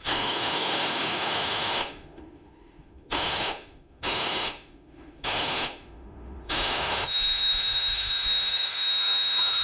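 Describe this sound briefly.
Gravity-feed sandblast gun blasting abrasive with compressed air inside a blast cabinet, frosting a stencilled glass plate.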